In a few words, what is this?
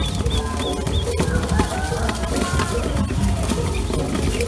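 duckling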